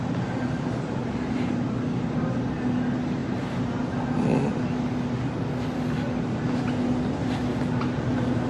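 Supermarket background hum from refrigerated display cases and ventilation: a steady low drone with a held tone and evenly spaced overtones, over a wash of store noise with a few faint clicks.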